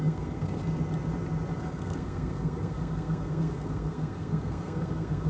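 Steady whir and hum of a small fan motor running at the workbench, unchanging throughout.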